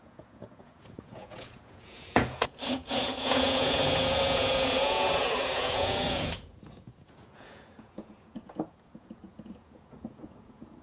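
Cordless drill boring a hole through a wooden drawer front for a handle screw. It runs once for about three seconds, starting about two and a half seconds in, its pitch wavering, and stops abruptly. A couple of knocks come just before it and light handling clicks after.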